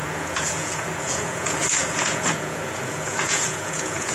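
Sheets of a paper manual handled and turned by gloved hands: a few short, sharp paper crackles and rustles, bunched about two seconds in and again around three and a half seconds.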